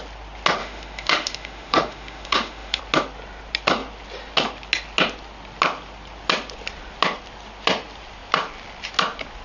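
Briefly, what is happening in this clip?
Hatchet chopping at an ice-coated, frozen log.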